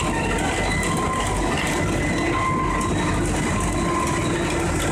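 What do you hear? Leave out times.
Biomass sawdust pellet production line running.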